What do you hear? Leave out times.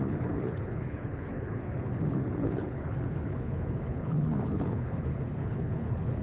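Steady road and engine noise heard from inside a car's cabin at highway speed, with the tyres running on wet, slushy pavement.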